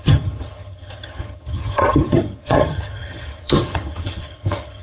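Rolling pin rolling out wrap dough on a table: soft rubbing and rolling with about six sharp knocks as the pin is set down and pressed against the tabletop.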